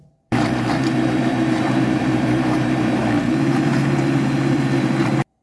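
Electric countertop blender motor running at a steady speed, blending a liquid cake batter of milk, eggs, cornmeal and flour. It starts suddenly about half a second in and cuts off suddenly near the end.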